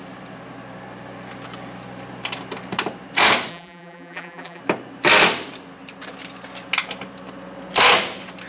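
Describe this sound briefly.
Cordless drill/driver running screws through a wooden repair plank into a boat hull in short bursts: a quick run of about six, a pause, another run of about six.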